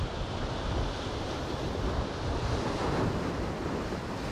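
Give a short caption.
Sea waves breaking and washing over the boulders of a rock jetty, with wind buffeting the microphone.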